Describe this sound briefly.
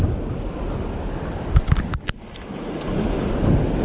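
Wind buffeting the microphone on a small boat, over water washing against the hull.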